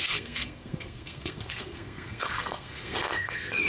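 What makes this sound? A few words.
footsteps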